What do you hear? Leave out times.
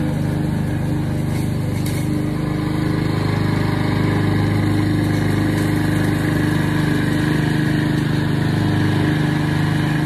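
Walk-behind gasoline lawn mower engine running steadily as the mower is pushed across the grass.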